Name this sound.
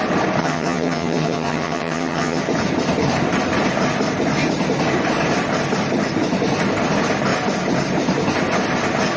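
freight train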